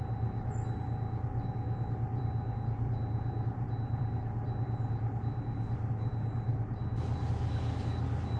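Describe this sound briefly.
Steady low machine hum throughout.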